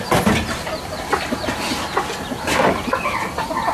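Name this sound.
rooster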